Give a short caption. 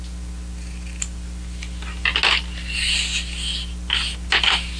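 A few faint snips of scissors trimming fabric.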